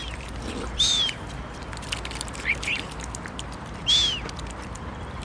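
Birds calling: three loud, scratchy calls, each rising then falling in pitch, with two short rising chirps between them, over a scatter of small clicks.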